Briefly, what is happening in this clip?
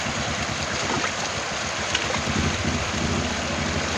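Steady rushing of water in a canal.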